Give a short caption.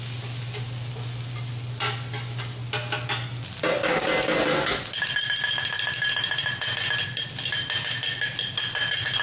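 Kimchi fried rice sizzling on a hot teppanyaki steel griddle, with metal spatulas scraping and chopping through the rice against the plate.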